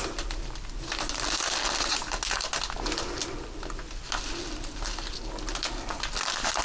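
A strip of sealed plastic bags of round diamond-painting drills crinkling as it is handled and turned over. It makes an irregular run of small crackles.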